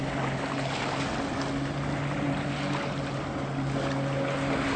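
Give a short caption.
Boat powered by a supercharged Sea-Doo 215 jet-ski engine, running fast and steady on the plane: an even engine drone over the rushing hiss of the jet spray and water.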